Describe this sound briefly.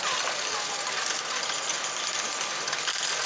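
Hand scraping and wire-brushing of rust and old paint off a Honda Super Cub 90's steel luggage carrier, a dry metal-on-metal scratching.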